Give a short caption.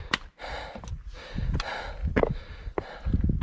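Hiker breathing hard in repeated short breaths while climbing over rocks, with sharp clicks of a trekking pole tip and boots striking stone.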